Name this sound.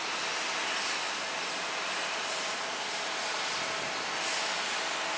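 jet engine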